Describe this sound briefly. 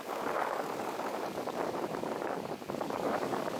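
Surf on a sandy beach: waves breaking and foam washing up over the sand in a steady, uneven hiss.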